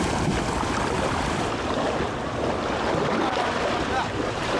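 Steady wash of shallow seawater and small waves lapping at the shore.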